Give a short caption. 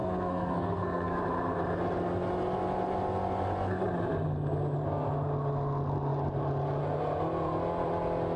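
Spec Racer Ford Gen3's Ford 1.6-litre four-cylinder engine running hard at racing speed, heard from the cockpit.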